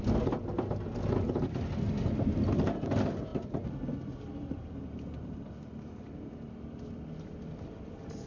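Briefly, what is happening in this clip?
Pickup truck engines running as the trucks drive through snow.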